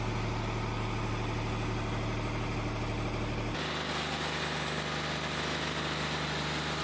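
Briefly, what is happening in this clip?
Wood-Mizer LT40 Wide hydraulic sawmill's engine running steadily at idle.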